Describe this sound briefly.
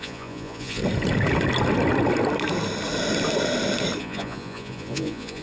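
Scuba diver's regulator breathing heard underwater through a waterproof camera housing.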